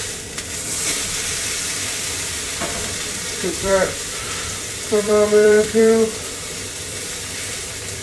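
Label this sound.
frying meat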